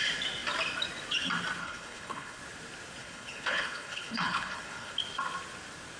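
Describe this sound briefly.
Frontenis rally.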